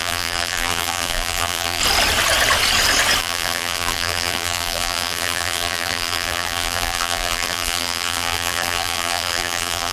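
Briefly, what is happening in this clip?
Steady trickling water in a fish aquarium, over a low hum.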